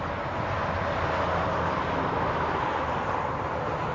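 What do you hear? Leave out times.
A vehicle passing on the highway.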